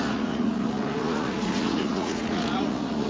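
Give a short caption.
A pack of SST modified race cars lapping an asphalt oval, their engines running hard together in a steady drone.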